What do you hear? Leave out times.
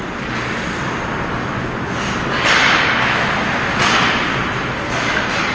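Ice hockey play close to the goal: skates scraping the ice and sticks and puck knocking, each sharp noisy hit echoing briefly in the rink over a steady low background noise.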